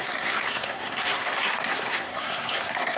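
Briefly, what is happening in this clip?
Small waves lapping and trickling at the river's edge in irregular little splashes, over a steady hum from the passing lake freighter.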